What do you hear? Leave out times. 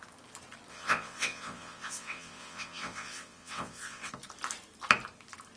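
Wooden spoon stirring and mashing a microwaved egg in a glass tumbler, with many irregular clicks and scrapes of the spoon against the glass.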